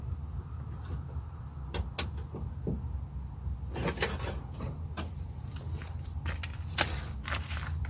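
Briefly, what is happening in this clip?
Scattered clicks, taps and light rattles of lock rods, clips and a metal bracket being handled inside a 2012 Nissan Frontier's bare metal door shell.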